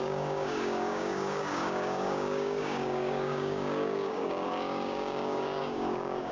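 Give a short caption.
Engine of a caged Jeep doing a burnout, held at high revs, its pitch wavering up and down as the throttle is worked while the rear tyres spin in heavy smoke.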